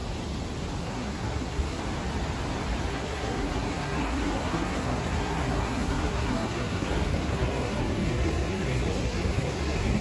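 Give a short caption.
Steady rush of a large waterfall's water.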